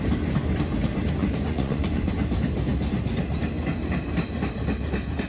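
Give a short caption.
Freight train flatcars loaded with military Humvees rolling past, steel wheels clattering on the rails.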